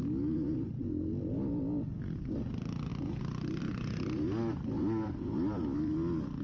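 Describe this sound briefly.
KTM XC-W dirt bike engine being ridden hard off-road, revving up and down over and over as the throttle is worked, its pitch rising and falling.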